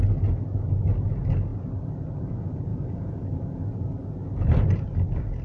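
Car driving on a paved road, heard from inside the cabin: a steady low rumble of engine and tyres. About four and a half seconds in there is a brief, louder thump, with a smaller one just after.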